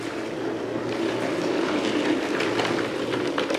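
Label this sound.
hose water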